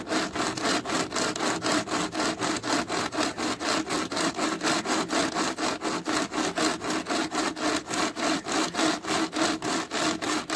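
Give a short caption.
A pocket chainsaw, a toothed chain pulled back and forth by paracord handles, rasping through a dead log in a fast, even rhythm of strokes.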